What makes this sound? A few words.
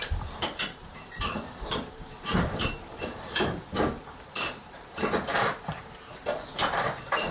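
cutlery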